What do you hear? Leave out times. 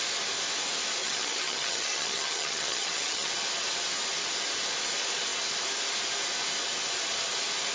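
Steady, even hiss of noise that never changes, with a faint steady tone underneath.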